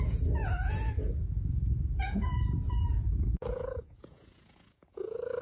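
A domestic cat meowing in drawn-out, wavering calls ("meeyaaaaa oooo, aoaoao") over a steady low rumble. After a sudden cut about three and a half seconds in, a second cat gives two shorter, lower meows.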